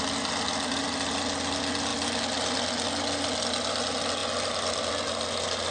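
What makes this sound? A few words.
truck engine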